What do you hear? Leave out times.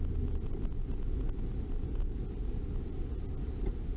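A car's engine and road noise heard from inside the cabin as it drives slowly.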